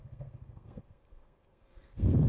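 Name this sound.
engine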